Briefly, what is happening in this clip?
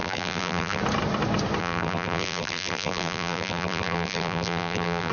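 Cooked corn kernels and their cooking water poured from a plastic container into a disposable bowl, splashing and pattering in irregular spurts.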